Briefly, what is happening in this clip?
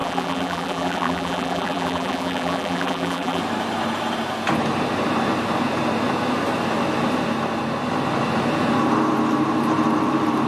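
Metal lathe running under power, its motor and gear train humming with a steady whine, while a carbide threading insert screw-cuts a 24 × 1.5 mm thread in a steel bar.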